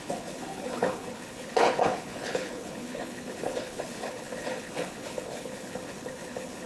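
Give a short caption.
Small screwdriver and screws tapping and clicking against a laptop's display panel and frame as the corner screws are fastened.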